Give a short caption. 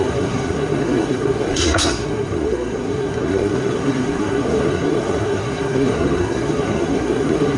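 Kitchen knife chopping gourd on a wooden cutting board.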